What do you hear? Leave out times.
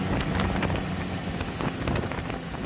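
Polaris snowmobile engine running as the sled rides along a packed-snow trail.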